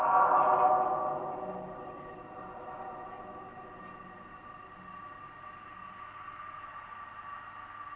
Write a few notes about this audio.
hidden sounds, contact mics on a hollow metal pole holding up the wires that power trams outside Tallinns main train station